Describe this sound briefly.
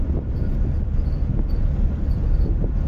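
Cab noise of an Ashok Leyland Bada Dost diesel light truck under way: a steady low engine and road rumble with wind buffeting the microphone.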